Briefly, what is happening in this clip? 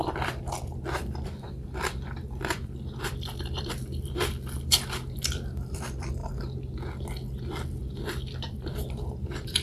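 Close-miked eating: a steady run of crisp crunching bites and chewing of fried milkfish and fresh greens, over a low steady hum.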